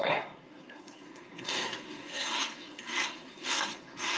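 A silicone spatula and a metal utensil stir dry cookie crumbs and chopped pecans in a glass mixing bowl, giving a regular dry scraping of about one stroke every half to two-thirds of a second. The mixture is still dry. Two sharp knocks come at the very start.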